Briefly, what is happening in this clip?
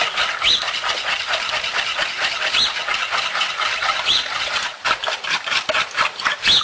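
A few separate knocks.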